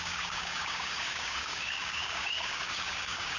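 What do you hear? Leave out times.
Steady rushing sound of running water, like a stream.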